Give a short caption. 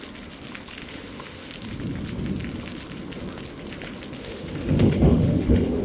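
Heavy rain falling steadily.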